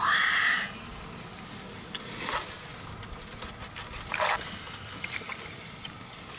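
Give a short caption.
Wet crunching and scraping as hands and a small knife work through the flesh of a large freshwater pearl mussel in its open shell.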